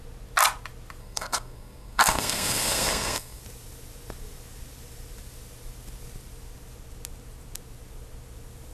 Sound effects > Objects / House appliances
matchstick strasbourg - 2022